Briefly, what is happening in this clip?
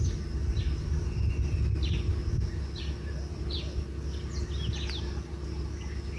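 Birds chirping in many quick, short notes, over a steady low rumble.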